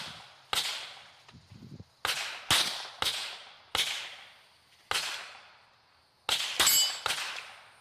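About a dozen pistol shots fired in uneven strings at a steel plate rack, with pauses of about a second and a half between strings. Several shots are followed by the high ringing clang of a steel plate being hit.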